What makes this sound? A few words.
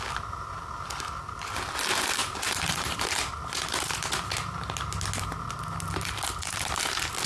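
plastic packet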